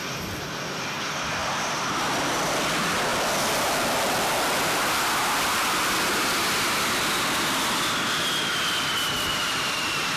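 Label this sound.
jet engine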